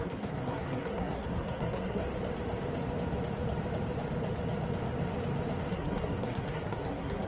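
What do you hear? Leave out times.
A tram's equipment running steadily while the tram stands still: an even mechanical hum like an idling engine, with a fast, regular ticking over it.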